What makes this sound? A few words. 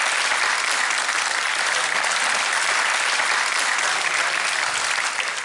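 applause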